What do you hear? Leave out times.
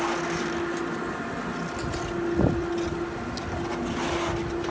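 Riblet double chairlift's top drive terminal running: a steady machine hum from the drive turning the bullwheel.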